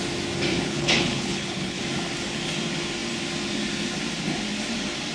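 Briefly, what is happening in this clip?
Steady hum of the hotel room's air conditioning.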